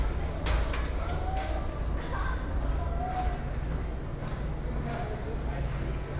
Taipei, Taiwan - Walking into the MRT
Walking into the MRT, Sony PCM D50 + Soundman OKM II
Taipei City, Taiwan, 24 May